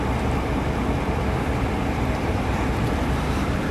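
A vehicle engine idling steadily, a low even rumble.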